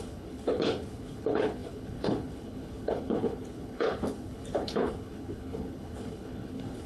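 Footsteps on a hard floor: about eight sharp steps, roughly one every three-quarters of a second, stopping about five seconds in.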